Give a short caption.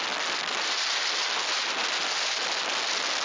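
Wind rushing over the microphone of a camera on a moving motorcycle: a steady loud hiss with crackle, and no clear engine note above it.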